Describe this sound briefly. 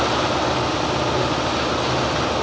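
Oil expeller and its drive running steadily under load: a loud, even mechanical drone with a constant low hum and no breaks.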